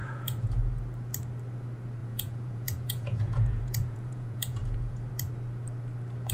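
Computer mouse clicking: a dozen or so sharp clicks at uneven spacing, over a low steady hum.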